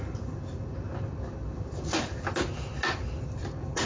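Plastic side cover of a da Vinci Mini W+ 3D printer being handled against the printer's housing: about six sharp clicks and knocks, one at the start and the rest in the second half.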